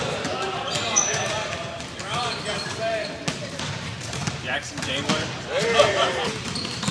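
Basketballs being dribbled on a hardwood gym floor, giving irregular sharp bounces, with players' voices talking in the background.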